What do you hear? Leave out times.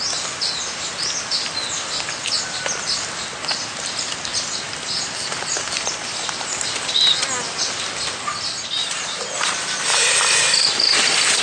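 Insects and birds chirping.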